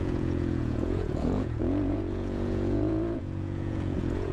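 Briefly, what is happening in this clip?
GPX Moto FSE 250 dirt bike's 250cc single-cylinder four-stroke engine running under load, its revs rising and falling with the throttle.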